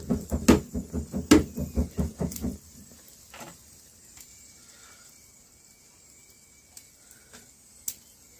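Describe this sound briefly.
Rapid, irregular clinking and knocking of utensils against kitchenware, as in stirring or handling food while cooking.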